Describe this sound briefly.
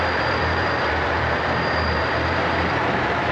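KiHa 189 diesel express train moving through a station.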